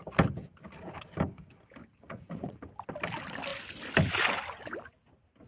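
Irregular knocks and thumps on the deck of a small wooden fishing boat, with a rustling hiss between about two and a half and four and a half seconds in, as fishing line and gear are handled in the boat.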